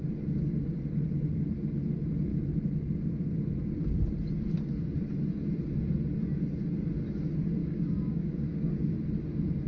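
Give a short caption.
Steady, even cabin rumble of a Boeing 737-800 airliner: engine and airflow noise heard from inside the cabin, with no change through the stretch.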